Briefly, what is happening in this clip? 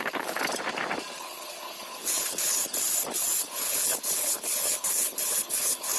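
A gouge cutting into a wood blank spinning on a lathe: a continuous scraping, hissing rasp of wood being peeled away as shavings, broken by frequent brief dips.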